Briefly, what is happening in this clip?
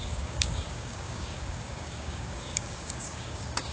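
A tobacco pipe being lit and puffed.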